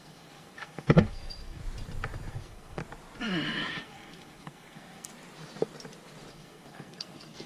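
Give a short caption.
Metal climbing gear on a trad leader's harness clinking and jangling, with irregular sharp clicks of carabiners and protection knocking together.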